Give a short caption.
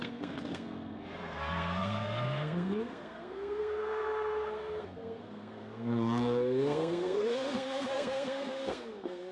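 Supercar engines, among them a Lamborghini Huracán's V10, accelerating hard away one after another. Each pull rises in pitch through several upshifts, with a few sharp pops between.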